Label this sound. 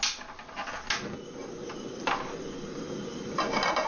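dog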